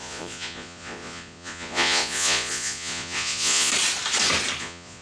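Paper rustling and crinkling in a series of short bursts as a small child handles paper scraps at a plastic wastebasket, starting about a second in and growing louder. Near the end a dull knock sounds with the rustle.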